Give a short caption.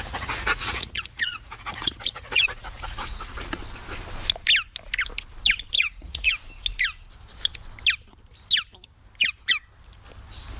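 Red KONG rubber squeaky ball squeaking again and again as a dog chews it.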